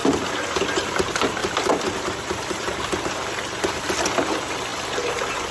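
Water from a sump pump hose rushing and splashing through a Gold Hog Raptor Flare 2.0 aluminium sluice as a bucket of material is poured into its hopper. Several sharp clicks of stones striking the metal come in the first two seconds.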